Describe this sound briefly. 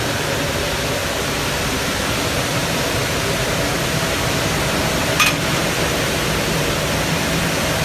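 Steady rushing noise of car wash machinery.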